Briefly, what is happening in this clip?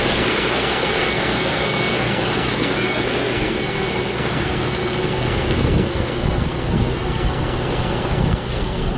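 Sightseeing motorboat running past at speed.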